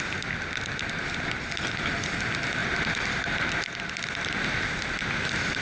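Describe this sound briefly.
Outboard motor of a coach boat running steadily, with water splashing and slapping against the hull and wind gusts buffeting the microphone.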